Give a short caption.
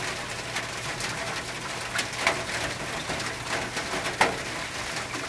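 Steady rain on a tin roof.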